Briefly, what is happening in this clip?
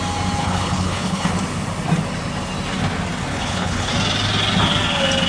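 Steady low engine hum.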